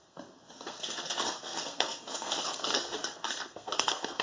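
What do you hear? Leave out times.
Dry crackling and rustling from hands working potting materials, such as potting mix and a plastic plant pot.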